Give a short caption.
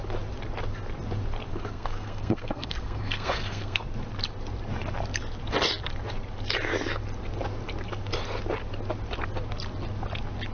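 Close-up mukbang eating sounds: biting and chewing sauce-glazed braised meat.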